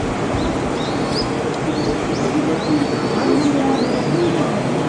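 Small birds calling: a string of short, high, arching whistled notes, over steady background noise.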